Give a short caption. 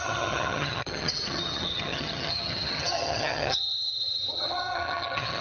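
Sounds of a basketball game in a gymnasium: players' voices calling out over a basketball bouncing on the hardwood court, echoing in the hall.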